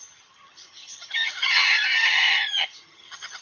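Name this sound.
rooster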